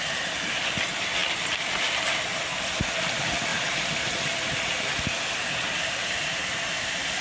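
Kitchen tap water pouring steadily into a bowl of brass cartridge cases, rinsing out soapy cleaning solution and spilling over the bowl's rim into a stainless steel sink. A few faint clicks come from the cases.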